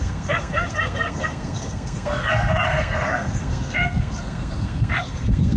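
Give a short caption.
Dogs yipping and barking in quick runs of four or five short yips, repeated several times.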